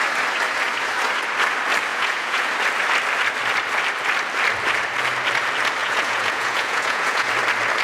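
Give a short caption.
A large audience clapping steadily and loudly, a dense, even applause.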